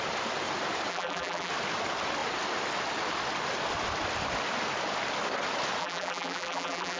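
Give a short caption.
Shallow mountain stream flowing over rocks and pebbles: a steady rush of running water.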